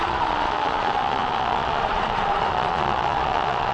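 A football commentator's drawn-out goal cry, one long held note sliding slowly down in pitch and fading just before the end, over stadium crowd noise.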